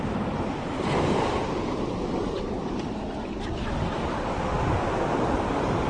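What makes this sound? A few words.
ocean waves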